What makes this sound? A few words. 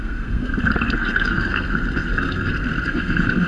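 air bubbles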